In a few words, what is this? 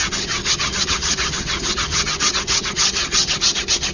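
brush scrubbing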